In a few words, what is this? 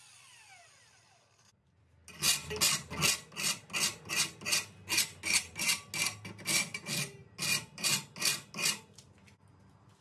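angle grinder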